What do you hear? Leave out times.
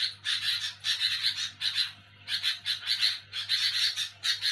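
Sooty-headed bulbul (kutilang) giving a noisy, rapid harsh chatter (nyerecet), almost unbroken with only brief pauses, over a faint low hum.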